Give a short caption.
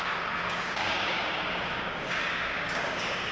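Ice hockey play close to the net: skate blades scraping and carving the ice in bursts as players stop and turn, with sharp knocks of sticks and puck and several thuds.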